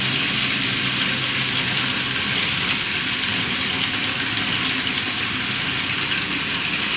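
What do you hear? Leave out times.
N-scale model trains running on the track.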